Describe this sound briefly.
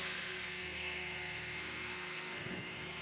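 Align T-Rex 500 electric radio-controlled helicopter flying: a high whine from the motor and gears over the whoosh of the rotor blades, the pitch wavering slightly and the sound swelling and fading as the helicopter moves nearer and farther.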